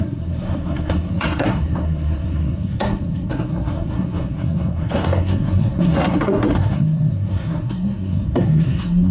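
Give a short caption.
Hands and a screwdriver working on a CRT television's plastic back cover and chassis: scattered clicks, knocks and rattles of plastic and metal.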